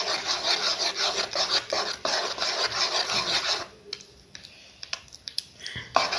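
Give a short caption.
A spoon stirring and scraping thick pancake batter in a bowl, in quick rhythmic strokes.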